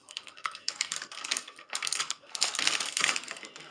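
Clear plastic toy packaging crinkling and crackling in uneven spurts as it is handled and pulled open.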